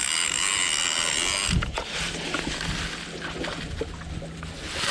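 A large Avet conventional fishing reel rattles for nearly two seconds as line runs through it with a heavy fish on, then gives one sharp click. After that a faint low steady hum remains.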